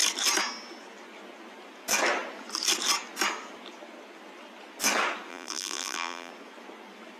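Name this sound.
air rifle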